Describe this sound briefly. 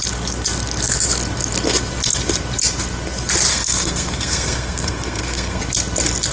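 Close-up eating sounds: crisp bites and wet chewing of raw bird's eye chilies and raw napa cabbage leaves, with sharp mouth clicks and bursts of crunching scattered throughout.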